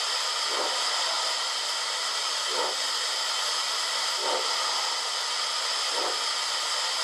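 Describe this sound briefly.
Sound system of a gauge 1 BR 91 steam locomotive model, heard through its loudspeaker.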